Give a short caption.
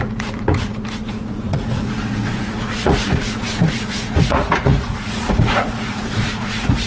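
A hand rubbing along the bottom of an empty kitchen drawer, with scattered light knocks and taps against the drawer.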